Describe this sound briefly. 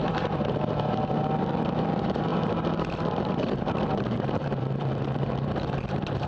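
Renault Megane rally car's engine running hard on a gravel stage, heard from inside the cabin.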